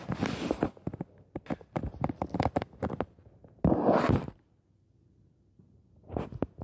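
An irregular series of sharp knocks and thumps in clusters, with two longer, rougher noises, one at the start and one about three and a half seconds in, and a quiet gap before a last cluster of knocks near the end. The uploader presents this as stomping and banging from the upstairs neighbours.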